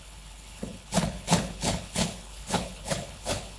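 Chef's knife slicing an onion on a plastic cutting board, the blade knocking the board with each cut. About eight strokes at a steady two to three a second, starting about half a second in.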